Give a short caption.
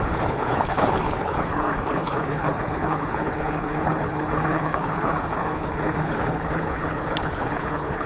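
Electric mountain bike ridden along a gravel road: steady rumble of tyres on gravel and wind on the microphone, with a faint hum from the bike's motor that comes and goes.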